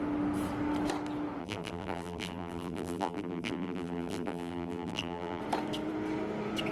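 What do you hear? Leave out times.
Tennis ball being struck by racquets and bouncing on a hard court during a rally: a run of sharp pops.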